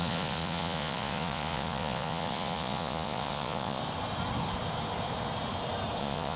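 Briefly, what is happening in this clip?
Small electric RC aerobatic plane (E-flite UMX Yak 54) flying overhead: its motor and propeller whine, with the pitch bending as it manoeuvres.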